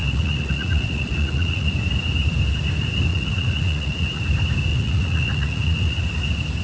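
Night-time outdoor ambience: a steady, unbroken high-pitched insect chorus over a low rumble of wind on the microphone.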